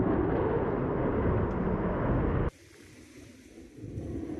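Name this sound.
jet engine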